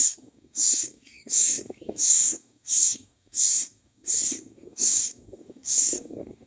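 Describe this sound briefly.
Common myna nestlings begging for food.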